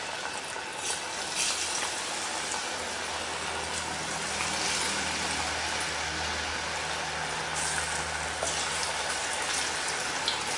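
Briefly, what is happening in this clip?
Masala-coated potato strips deep-frying in hot oil in an aluminium kadai: steady sizzling and bubbling, with a few brief louder surges as more pieces are dropped in.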